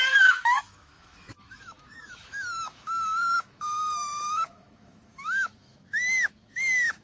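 German shepherd whining in a series of short, high-pitched calls: the first few held level, the later ones rising and falling in arches.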